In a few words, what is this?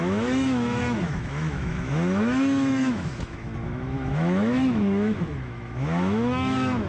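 snowmobile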